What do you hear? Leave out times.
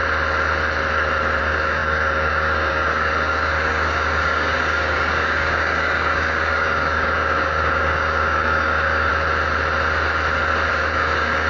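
Paramotor engine and propeller running steadily at constant cruise throttle in level flight, a continuous drone with no change in pitch or level.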